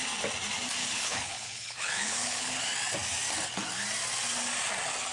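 Small electric drive motors of two remote-control Speed Bumpers bumper cars whining as they drive over a wooden floor. The pitch wavers as they speed up and slow down, and the sound drops briefly about two seconds in and again near four seconds.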